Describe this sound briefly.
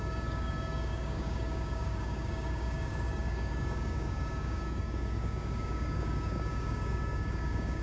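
Helicopter in flight heard from inside the cabin: a loud, steady deep rotor and engine rumble with a few steady high whining tones over it.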